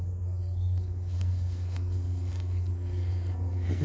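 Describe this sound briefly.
A steady low hum runs throughout, with faint rustling and a few light ticks from grass being brushed close to the microphone.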